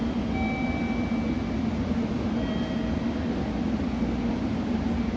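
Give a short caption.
JR Kyushu 883 series electric train standing at the platform, its onboard equipment giving a steady hum.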